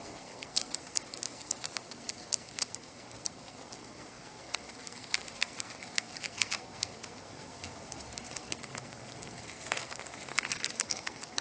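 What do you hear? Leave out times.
Two-month-old guinea pig nibbling and tearing a lettuce leaf: faint, irregular crisp crunching clicks.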